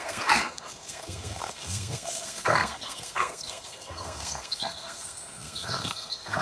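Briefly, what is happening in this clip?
Two large dogs play-fighting, with low growling and grunting in irregular bursts and a couple of sharper, louder sounds early on in the tussle.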